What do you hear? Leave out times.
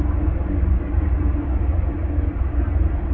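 Amtrak Southwest Chief standing at the platform, its diesel locomotives idling with a steady low rumble and drone.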